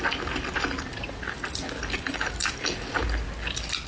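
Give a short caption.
Close-miked eating of saucy noodles: wet slurping as strands are sucked in, with chewing and lip smacks, and now and then a louder slurp.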